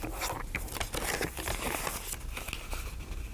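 A sheet of origami paper being folded and creased by hand: faint crinkling and scattered crackles as fingers press along the folds, with two sharper crackles about one and two and a half seconds in.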